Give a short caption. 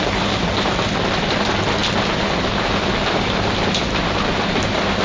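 Steady rain falling, an even hiss that does not change, with a faint low hum underneath.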